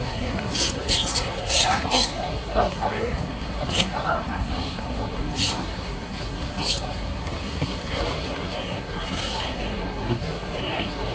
Centro Histórico, Málaga, Prowincja Malaga, Hiszpania - Malaga Birds
Even in the center of a bustling city, you can still hear a symphony of exotic birds. Recorded with Zoom H2n.